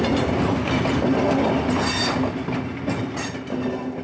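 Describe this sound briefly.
O-gauge model steam locomotive and train running on three-rail track.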